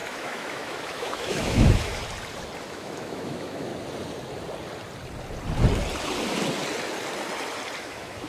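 Steady surf-like rushing, swelling twice with a low thud, about one and a half and five and a half seconds in, like waves breaking.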